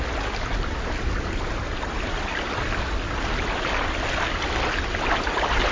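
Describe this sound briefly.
Steady seaside ambience: a continuous rushing wash of wind and surf, with a strong low rumble underneath.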